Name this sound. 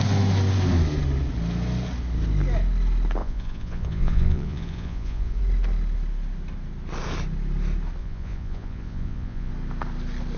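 car engine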